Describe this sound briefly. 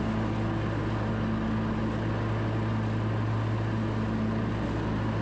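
Zero-turn riding mower's engine running steadily at speed as the mower drives, a constant low hum with broad mechanical noise over it.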